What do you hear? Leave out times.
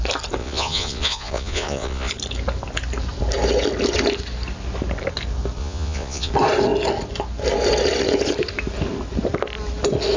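Close-miked slurping of kimchi stew ramen noodles and broth from a paper cup, with wet mouth clicks between.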